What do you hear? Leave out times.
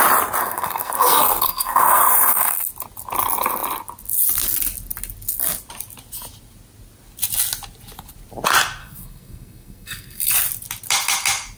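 Thin plastic bags crinkling in bursts with quiet gaps between, as slime add-ins are handled.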